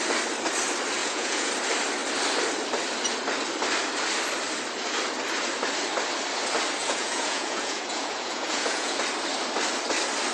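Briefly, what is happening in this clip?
Freight train cars (hoppers and boxcars) rolling steadily past. The wheels clatter over the rail joints as a continuous rumble broken by frequent clicks and knocks.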